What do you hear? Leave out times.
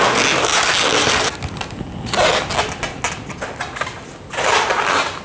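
Latex twisting balloons rubbing against each other as a 260 balloon is twisted and wrapped into a 160's pinch twists.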